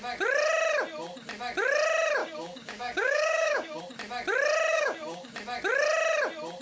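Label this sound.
human growl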